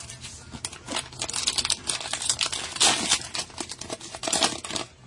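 Cellophane wrapper of a Mosaic football card pack crinkling and tearing as gloved hands pull it open: an irregular crackle with louder rips about two and a half seconds in and again near the end.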